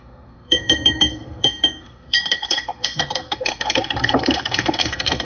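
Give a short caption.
A spoon stirring powdered tea into water in a glass mason jar.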